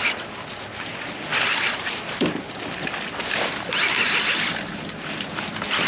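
Baitcasting reel being cranked in short spells, roughly every two seconds, as a fish is reeled in. A single sharp knock sounds about two seconds in.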